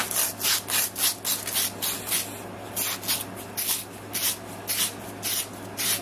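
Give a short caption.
Steel shaft being deburred by hand.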